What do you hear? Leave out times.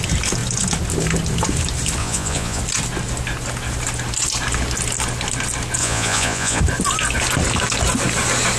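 Three-week-old Standard Schnauzer puppies nursing: scattered little clicks and smacks.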